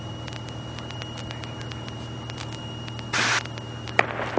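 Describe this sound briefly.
The Continental O-300 six-cylinder engine of a 1963 Cessna 172E running steadily in cruise, a constant drone.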